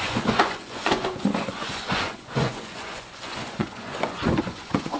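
Plastic wrapping crinkling and a cardboard shipping box rustling and bumping as hands work inside the carton, in irregular scrapes and light knocks.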